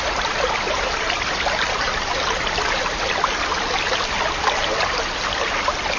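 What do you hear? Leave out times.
Shallow water running steadily over pebbles.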